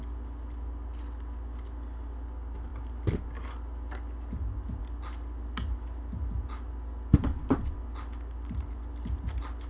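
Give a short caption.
Trading cards and hard plastic card holders being handled on a table: scattered light clicks and rustles.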